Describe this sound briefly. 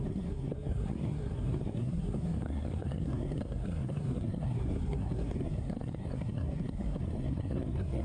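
Cruiser motorcycle riding at steady highway speed: a constant low engine drone mixed with wind rushing over the microphone.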